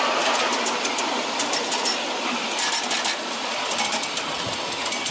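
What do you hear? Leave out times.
Ride-on miniature railway cars rolling along the track, the small steel wheels clicking and clattering over the rail joints in a steady run.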